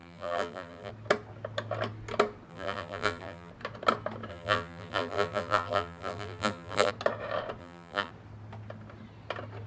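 Hand wrench turning and working a nut on a printer's sheet-steel chassis: irregular sharp metal clicks and ticks, a few a second, over a steady low hum.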